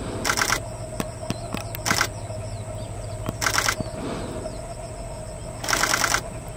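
Camera shutter firing in four quick bursts of rapid continuous shots, each lasting a fraction of a second, the last the longest.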